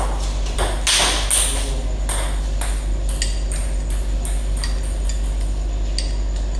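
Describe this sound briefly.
Table tennis ball clicking off DHS Hurricane King III blades and the table in an irregular rally.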